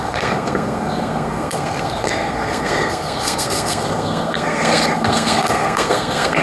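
Hands rubbing and pressing a vinyl skin down onto a laptop lid to push out air bubbles: soft scraping and rubbing with scattered light clicks and taps, a few louder clicks about five and a half seconds in.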